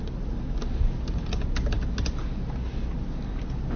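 Computer keyboard and mouse clicks: a few scattered light clicks, irregularly spaced, over a faint steady low hum.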